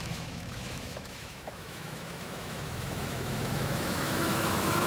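Suzuki SUV fording a shallow rocky stream: the engine running under a wash of splashing, rushing water that grows louder in the second half.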